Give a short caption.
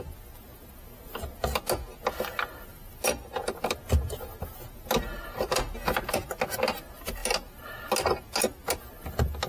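Small metal wrench clicking and tapping on a car battery's terminal clamp bolts as they are tightened: scattered sharp metallic clicks, irregular and in short clusters, with brief pauses.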